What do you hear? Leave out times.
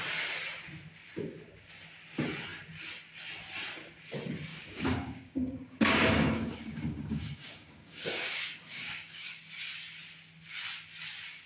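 Paint roller on a long pole worked back and forth across a ceiling with wet paint: a repeated rasping, sticky rub with each stroke.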